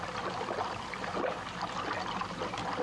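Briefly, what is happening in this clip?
Bubbling, fizzing liquid, a continuous crackle with many small pops, as the potion takes effect.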